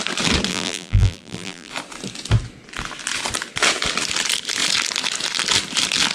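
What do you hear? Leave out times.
Trading-card pack wrappers crinkling and tearing as packs are handled and opened, in uneven spurts with short lulls, plus a few soft knocks on the table.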